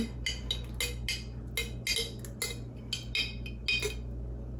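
Metal spoon clinking and scraping against the inside of a glass jar of pasta sauce as sauce is scooped out: a string of sharp, irregular clinks, a few a second.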